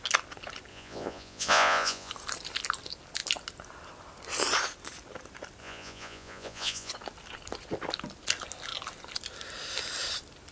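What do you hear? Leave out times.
Close-miked eating sounds: a person biting and chewing spicy tteokbokki, fish cake and glass noodles, with many small mouth clicks and smacks and a few louder, longer noisy stretches.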